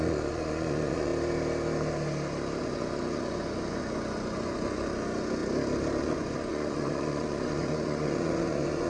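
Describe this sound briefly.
Aprilia RX125 motorcycle engine running under way, its note rising and falling as the throttle and road speed change.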